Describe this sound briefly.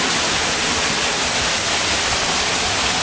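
Waterfall pouring down and splashing into a rock pool close by.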